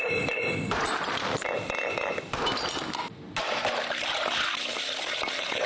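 Glass Corona Extra beer bottles being smashed and ground with a stone pestle in a stone mortar: dense crunching and clinking of breaking glass, with a short lull about halfway.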